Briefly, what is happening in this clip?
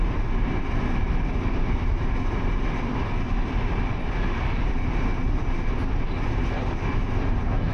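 Steady running noise of an Intercity passenger coach at speed, heard at its rear end: wheels on rail and rushing air, with a faint steady high whine.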